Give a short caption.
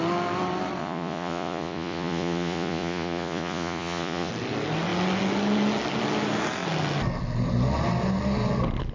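Many midsize demolition derby car engines revving up and down at once, their pitches rising and falling over one another.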